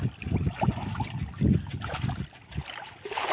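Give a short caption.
Water moving and trickling among rocks.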